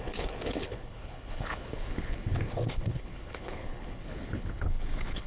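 Scattered light clicks and taps with a few soft thumps, from small metal costume-jewellery brooches being handled and set down.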